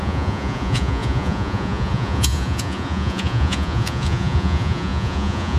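Torque wrench being drawn up on a connecting-rod cap bolt toward the second-stage 32 ft-lb, giving a scatter of sharp, irregular metallic ticks over a steady low hum.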